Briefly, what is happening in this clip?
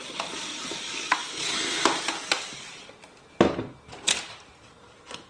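Cardboard packaging being handled while zip ties are cut and pulled free: scraping and rustling.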